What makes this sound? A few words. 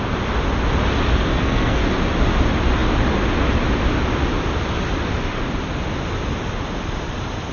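ambience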